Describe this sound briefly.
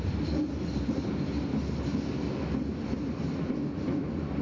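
Berlin U-Bahn train on the U2 line running along the track.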